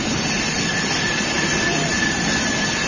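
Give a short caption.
Indian Railways express train coaches running along the track, heard from an open coach doorway: a steady rumble of wheels on rail with a thin, steady wheel squeal on the curve above it.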